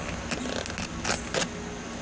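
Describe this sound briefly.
Knife working at the tape and flaps of a small cardboard box.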